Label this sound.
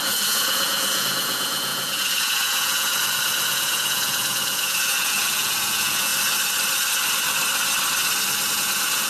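lathe drilling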